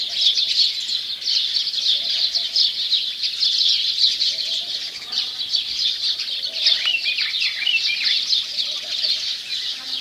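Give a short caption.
Morning chorus of many small birds chirping and twittering together in a constant high-pitched chatter.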